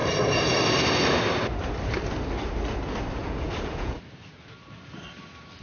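Subway train rushing past in a tunnel, its steel wheels screeching shrilly on the rails for the first couple of seconds, then a steady rumble that cuts off suddenly about four seconds in.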